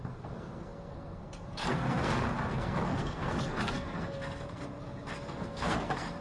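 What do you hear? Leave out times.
Hidromek 390 excavator's six-cylinder Isuzu diesel and hydraulics under load, with a faint steady whine.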